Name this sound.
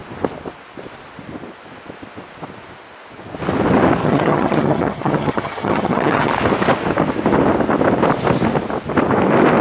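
wind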